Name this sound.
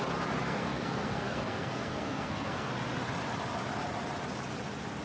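car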